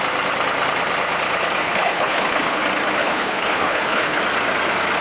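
Farm tractor engine idling steadily, an even, unchanging running sound.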